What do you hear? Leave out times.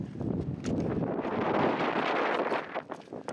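Footsteps crunching and scuffing on loose rock and scree.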